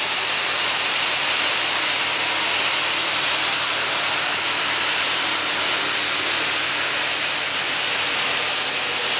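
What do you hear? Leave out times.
Steady rushing of fast river rapids, with the low hum of a running engine underneath.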